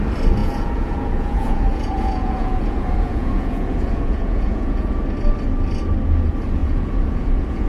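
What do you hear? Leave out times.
Inside a Tatra KT4YU tram in motion: the steady rumble of the car running on the rails, with scattered small clicks and rattles and a whine that slowly falls in pitch.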